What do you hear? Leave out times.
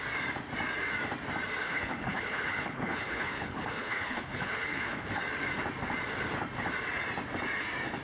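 Stainless-steel passenger cars of a long train rolling past at speed, the wheels beating a steady clickety-clack over the rail joints.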